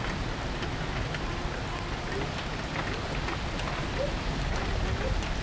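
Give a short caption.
Steady thunderstorm rain falling, with scattered drops ticking on nearby surfaces.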